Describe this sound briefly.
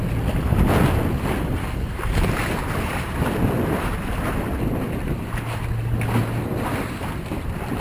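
Wind blowing hard across the microphone, with water rushing and splashing against the hulls of a Magnum 21S sport catamaran under sail.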